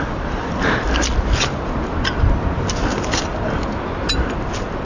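Rusty scrap metal clinking and scraping as a gloved hand sorts through a pile of magnet-fishing finds on a pavement, with scattered light clinks throughout.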